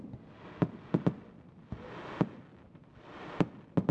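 Aerial fireworks shells bursting: about eight sharp bangs at uneven intervals, some in quick pairs, with swells of rushing noise between them.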